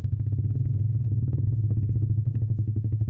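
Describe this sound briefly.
Muffled low rumble picked up by a dashcam's microphone sealed in a plastic food-container box as it sinks underwater.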